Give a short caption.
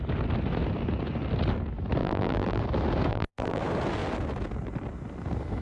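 Wind buffeting the microphone and water rushing past an aluminum bass boat running at speed, with its 70 hp Mercury two-stroke outboard running underneath.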